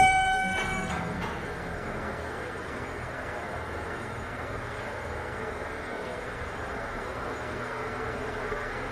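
A single chime rings and fades over about a second, then the Schindler hydraulic elevator cab runs downward with a steady, even ride hum.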